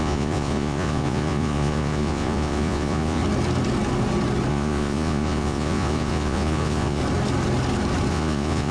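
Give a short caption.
Kubota M4-071D tractor's diesel engine running steadily under load while driving a Woods BW12 12-foot batwing rotary mower, a loud, even drone with no change in pitch.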